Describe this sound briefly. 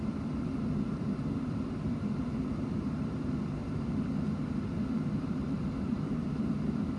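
Boeing 737 airliner's jet engines idling, heard from inside the passenger cabin as a steady low rumble with a hiss of cabin air, while the aircraft waits on the ground before its takeoff run.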